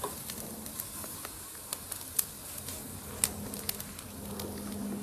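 Skirt steak strips sizzling on the grate over direct charcoal heat, with scattered crackles and pops.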